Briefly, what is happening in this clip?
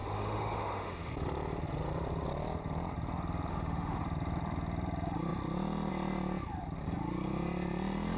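Single-cylinder four-stroke 160cc pit bike engine running steadily at speed.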